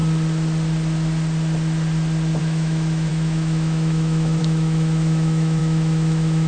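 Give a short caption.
Stepper motors of a RepRap Prusa Mendel driving the Z axis down during a G28 homing move, giving one steady hum at an unchanging pitch.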